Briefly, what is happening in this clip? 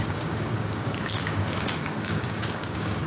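Foil wrapper of a Pokémon booster pack crinkling and crackling in a string of faint, irregular clicks as it is torn open and the cards are pulled out.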